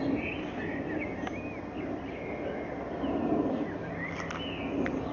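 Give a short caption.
Outdoor ambience of birds chirping and twittering in short calls over a steady background rumble.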